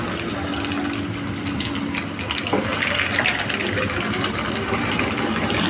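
Breadcrumb-coated potato kola urundai balls sizzling and crackling as they deep-fry in hot oil. The sizzle gets louder and busier about two and a half seconds in, as more balls are dropped into the oil.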